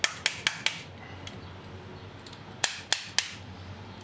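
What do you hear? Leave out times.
A screwdriver tapping on a South Bend Heavy 10 lathe's spindle bearing cap in quick runs of four to eight sharp taps with pauses between, working the cap loose from its locating pins.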